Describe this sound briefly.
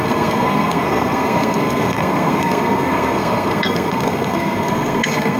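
A metal spoon clinking lightly against a metal camping pot a few times.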